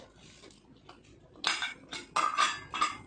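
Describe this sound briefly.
Close-up eating and serving sounds: a metal spoon clinking and scraping against a glass bowl of chicken curry and a plate, mixed with wet chewing and finger handling of rice and chicken. Scattered short clicks and clinks.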